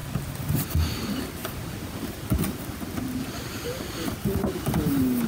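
Clear plastic display box with a glass goblet inside being handled and turned over: faint plastic creaks and handling noise, a few sharp taps or clicks, and short squeaks of skin on plastic a little after the middle.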